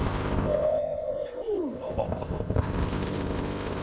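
Wind buffeting the microphone of a rider on a moving spinning coaster, a steady low rush. About a second in, a loud wail falls in pitch for about a second.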